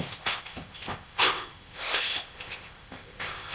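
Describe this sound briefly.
Clinks and knocks of a metal gravity-feed spray gun cup and plastic mixing containers being handled on a workbench, with a paper paint strainer crinkling.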